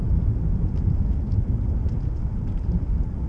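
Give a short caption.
Wind buffeting the microphone of a moving bicycle, a steady low rumble, with a few faint light ticks scattered through it.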